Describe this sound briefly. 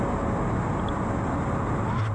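Steady rush of waterfalls and moving water, heard from a camera right at the water's surface.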